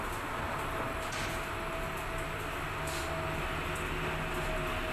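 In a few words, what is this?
kitchen ambience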